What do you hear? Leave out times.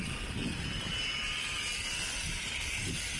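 Electric shearing handpiece running with a steady whir as it cuts through alpaca fleece, with a few short low rumbles.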